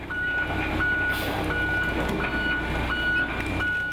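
Hitachi EX165W wheeled excavator's diesel engine running, with a warning alarm beeping evenly about every 0.7 seconds over it.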